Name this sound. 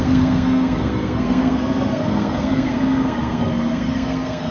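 roller coaster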